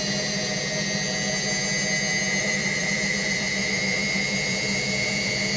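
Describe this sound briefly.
Washing machine running.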